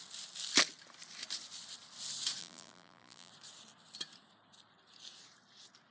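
A single sharp knock about half a second in. Then rustling and crackling in dry grass and leaves, and a smaller click a few seconds later.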